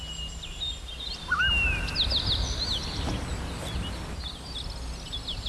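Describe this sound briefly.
Small birds chirping and singing: many short calls with quick rising and falling pitch, over a low rumbling background.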